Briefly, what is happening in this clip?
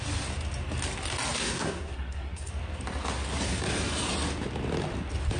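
Hands rubbing and pulling at the plastic film wrapped around a styrofoam box, in separate bursts of rustling and scraping.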